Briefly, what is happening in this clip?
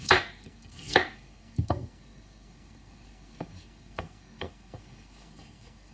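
Kitchen knife slicing shiitake mushrooms and a carrot on a plastic cutting board: a few scattered light cuts.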